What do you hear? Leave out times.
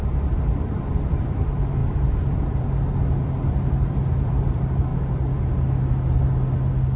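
Steady low drone of engine and tyre-on-road noise heard inside a car's cabin while cruising at highway speed.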